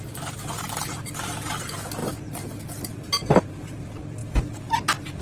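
A utensil stirring banana bread batter (mashed banana, egg and brown sugar) in a glass bowl, scraping and clinking against the glass. A few sharp knocks follow in the second half, the strongest about three seconds in.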